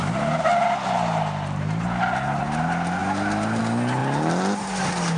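Car engine held on the throttle, its pitch climbing for a few seconds and then dropping near the end, with tyres squealing as the car slides sideways.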